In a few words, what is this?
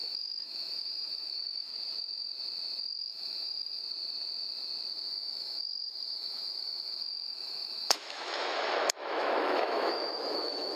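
gunshot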